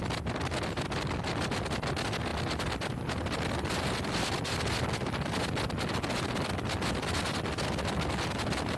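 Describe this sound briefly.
Speedboat running at speed: a steady rush of engine noise and churning water, with wind buffeting the microphone.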